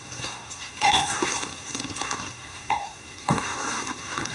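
A wooden spatula folding whipped egg whites into chocolate cake batter in a stainless steel bowl, with quiet scraping and three knocks against the metal bowl, each ringing briefly; the loudest is about a second in.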